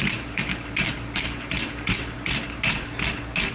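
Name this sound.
coilover collar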